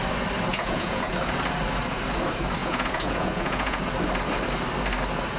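Massey Ferguson 3075 tractor's diesel engine running steadily as the tractor drives slowly, with scattered short rattling clicks over it.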